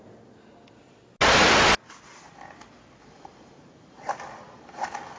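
A loud burst of static hiss about one and a half seconds in, lasting half a second and cutting off abruptly. Near the end come a few faint clicks and scrapes as a large kitchen match is handled against its box.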